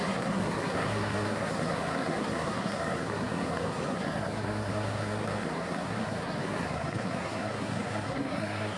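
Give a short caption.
Hustler Super Z zero-turn mower running under load as it cuts tall grass: a loud, steady engine drone with the blade noise over it.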